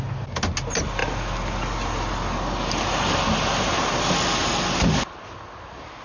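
Semi truck cab door opening with a few sharp clicks, the truck's engine running underneath, then the door slammed shut about four and a half seconds in, cutting off most of the engine sound.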